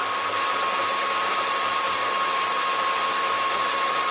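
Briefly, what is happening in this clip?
Hercules 20V cordless brushless deep-cut band saw running and sawing through 4.5-inch steel pipe with a quarter-inch wall, a steady whine with the blade grinding through the metal.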